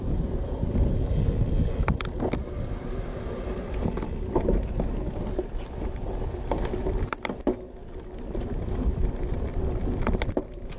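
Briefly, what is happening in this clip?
Cyclocross bike ridden fast over rough grass, heard through a handlebar-mounted camera: a steady rumble from the knobby tyres and frame on the turf, with frequent sharp clicks and rattling knocks as the bike bounces over the ground.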